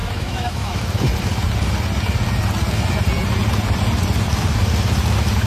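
A quad bike (ATV) engine running steadily with a low drone, gradually getting louder.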